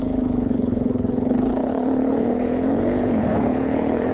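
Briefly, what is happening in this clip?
Suzuki DR-Z400S single-cylinder four-stroke engine running under way.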